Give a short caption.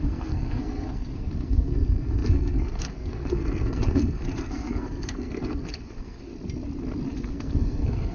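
Kona hardtail mountain bike rolling fast over a dirt forest trail: continuous tyre noise with frequent clicks and rattles from the chain and frame over roots and bumps, and wind rumbling on the microphone.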